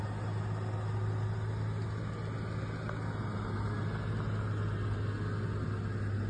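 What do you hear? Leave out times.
Heavy diesel truck engines running under load with a steady low drone.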